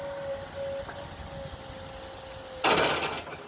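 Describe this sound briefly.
2018 Komatsu PC210LC-11 tracked excavator's diesel engine running under hydraulic load as the boom, arm and bucket are worked.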